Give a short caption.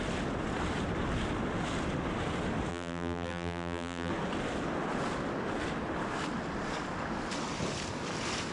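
Low ocean surf breaking and washing up over a sandy beach, a steady rush of water, with wind buffeting the camera microphone.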